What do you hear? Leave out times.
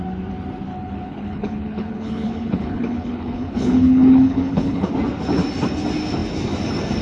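Rhaetian Railway electric locomotive pulling a train away.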